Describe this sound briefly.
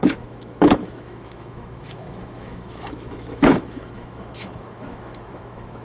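A few scattered knocks and clicks from handling.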